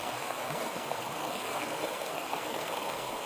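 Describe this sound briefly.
The Lower Deschutes River flowing: a steady, even rush of moving water.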